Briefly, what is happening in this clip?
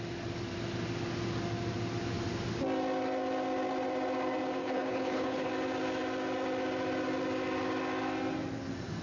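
Norfolk Southern Tier 4 GE diesel locomotive's multi-chime air horn sounding the grade-crossing signal: long, long, short, long. Under it the locomotive's engine rumbles, growing as the train nears the crossing.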